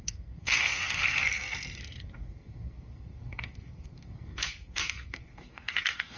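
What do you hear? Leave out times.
Diecast metal toy cars being handled in the hands and over a cardboard box: irregular small clicks, taps and clinks as the cars are turned and their doors opened.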